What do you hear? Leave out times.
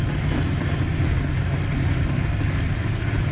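Steady wind rush and low rumble on the microphone of a racing road cyclist moving at speed.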